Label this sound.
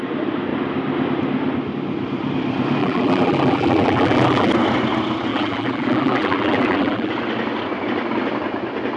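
passenger train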